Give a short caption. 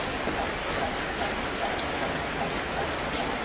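Steady rain falling.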